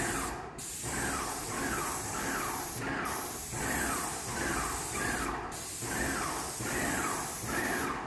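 Airless paint sprayer gun spraying primer onto drywall: a loud steady hiss that stops briefly four times between passes. A faint rhythmic pulse of about two a second runs underneath.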